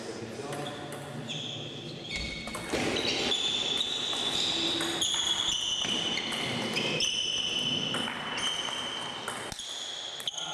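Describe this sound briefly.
Table tennis rally.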